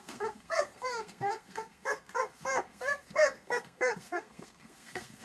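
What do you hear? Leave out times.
Two-week-old golden retriever puppy whimpering.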